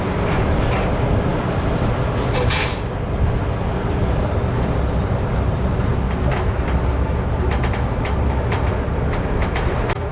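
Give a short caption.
Loaded log truck and trailer, heard from the trailer: a steady rumble from the truck's diesel engine.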